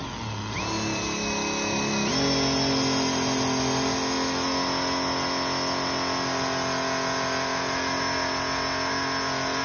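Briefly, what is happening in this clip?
Cordless drill spinning a bit into a plastic skeleton head to cut material out.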